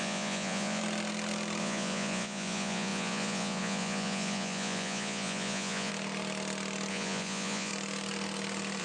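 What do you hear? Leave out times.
Modified lawn tractor's engine running hard under load as it pulls a weight-transfer sled, loud and steady.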